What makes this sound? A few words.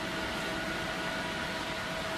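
rubbing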